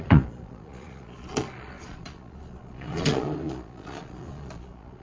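Wooden dresser drawer sliding and shutting with a sharp knock about half a second in. Another wooden drawer then slides open a few seconds later, with a light click or two.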